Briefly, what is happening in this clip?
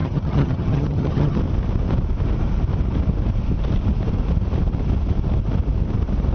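Wind rushing over a helmet-mounted microphone on a moving motorcycle, with the engine running underneath at road speed.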